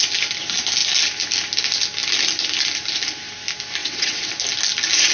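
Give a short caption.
Clear plastic bag crinkling as a bagged cable is picked up and laid down.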